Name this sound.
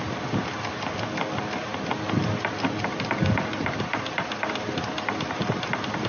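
hand tool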